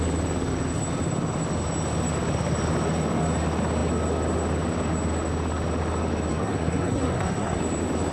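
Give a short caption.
Military turbine helicopters (Gazelle and NH90) running close by in hover, with a steady low rotor hum and a steady high-pitched whine.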